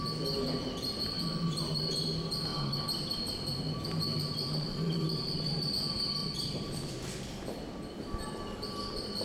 General atmosphere in the museums entrance hall. The anoying squeeky sound is produced by "Checkpoint Charley", an installation by Woody van Amen.
Zoom H2 recorder internal mics.
Deelgemeente Centrum, The Netherlands, 18 March 2012, ~15:00